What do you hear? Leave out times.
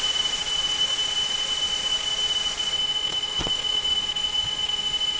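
Steady static hiss on the analog FPV receiver's audio channel.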